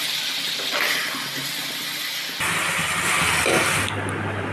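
A pan of potato-and-brinjal curry sizzling as it finishes cooking, with one sharp clink a little before three and a half seconds in. The sizzle gives way to a low steady hum near the end.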